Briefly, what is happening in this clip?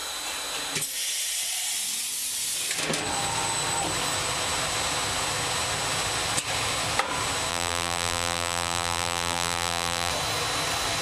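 TRUMPF TruLaser 3030 laser cutting machine running through its automatic nozzle change and beam centering: a steady, loud rushing hiss with a faint high whine.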